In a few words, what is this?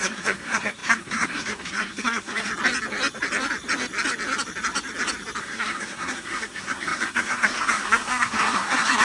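duck flock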